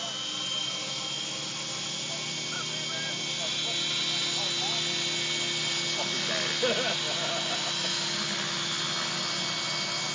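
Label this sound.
model helicopter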